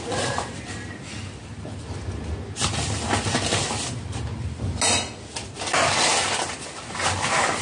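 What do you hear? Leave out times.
Custard powder shaken from a paper packet into a stainless steel saucepan: repeated rustling of the packet and powder.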